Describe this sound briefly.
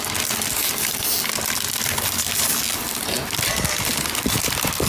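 Foil-lined Lay's potato chip bag crinkling and crackling as it is pulled open by hand at its sealed top.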